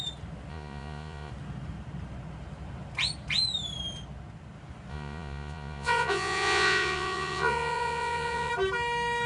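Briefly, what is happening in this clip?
A truck's "Turkish whistle" (sifflet turc) horn sounding many quick whistles that swoop up and hook back down, like bird chirps, over the steady drone of the truck's engine and road noise in the cab.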